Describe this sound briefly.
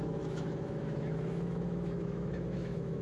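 Vehicle engine running steadily, a loud low drone with a slight waver in pitch.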